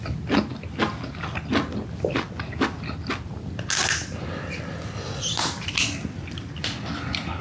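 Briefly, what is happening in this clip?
Close-miked chewing of braised aged kimchi and pork.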